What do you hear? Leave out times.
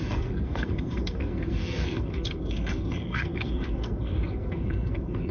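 Close-miked chewing and crunching of fried food, with many small sharp mouth clicks and the scrape and rustle of a cardboard food box being handled.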